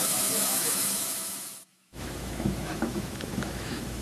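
Wood-Mizer EG200 board edger running as a board is fed through its saws: a loud, steady hiss that cuts off abruptly about halfway. After that comes a quieter, steady low machine rumble with a few light knocks.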